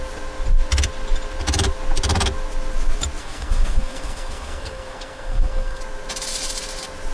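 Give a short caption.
Hands and tools working on a tractor's hydraulic lift linkage: scattered clinks and knocks with brief rustling, over a faint steady hum.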